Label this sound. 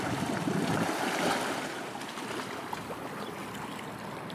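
wind and water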